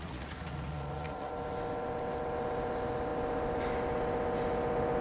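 A sustained drone of several steady held tones, swelling slowly and evenly louder, over a low rumble of wind.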